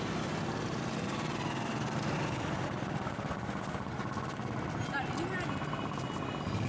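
Steady street traffic noise with motorcycle engines in it and the voices of passers-by in the background.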